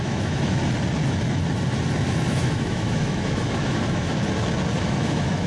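Epsilon S second-stage solid rocket motor firing on a horizontal test stand: a loud, steady, deep rumbling roar that holds an even level throughout.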